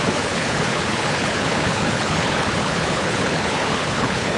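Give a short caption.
Steady, even roar of breaking surf.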